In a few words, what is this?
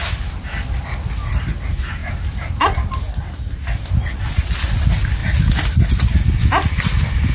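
dog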